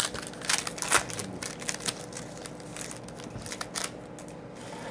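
Trading cards being handled and flipped through by hand: a run of quick, crisp flicks and rustles of card stock that stops about four seconds in.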